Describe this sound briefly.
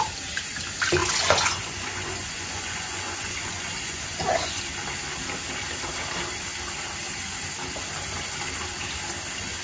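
Water running steadily from a bathroom tap.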